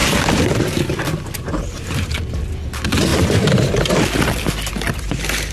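Leaves and twigs rustling and crackling as a climber shifts among the branches of a tree, loudest right at the start and again about three to four seconds in.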